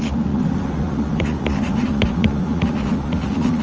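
Stylus writing on an iPad's glass screen: faint, irregular light taps and ticks as a word is handwritten.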